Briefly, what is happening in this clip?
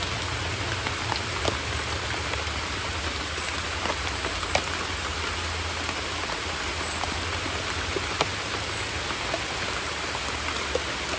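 Steady rain falling on a creek's surface, an even hiss dotted with many sharp ticks of single drops.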